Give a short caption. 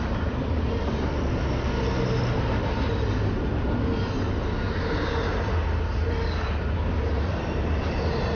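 Freight train cars rolling past close by.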